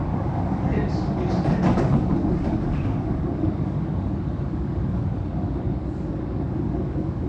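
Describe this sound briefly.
A train running on rails: a steady rumble with scattered wheel clicks and rattles.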